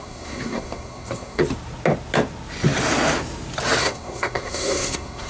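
Coins in clear plastic capsules being handled and set down on a wooden desk: two sharp clicks about two seconds in, with fainter taps and light rustling.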